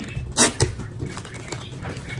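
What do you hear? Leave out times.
Florist's wrapping sheets rustling and crinkling as they are folded and gathered around a bouquet's stems.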